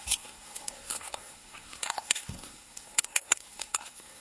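People eating grilled lamb chops with their hands: biting and chewing, with scattered short sharp clicks and crackles and a quick run of clicks a little past the middle.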